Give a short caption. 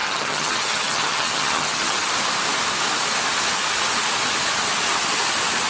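Small mountain waterfall splashing down over rocks: a steady rush of falling water, its sound mostly high and hissy with little low rumble.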